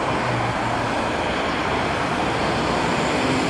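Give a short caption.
Jet airliner engines running on the runway.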